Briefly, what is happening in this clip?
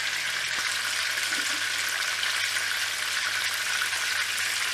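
Chicken-mince seekh kebabs shallow-frying in hot oil in a frying pan: a steady sizzle.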